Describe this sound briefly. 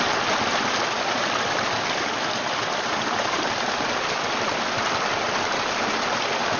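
Mountain stream rushing over rocks close by: a loud, steady wash of water that starts and cuts off suddenly.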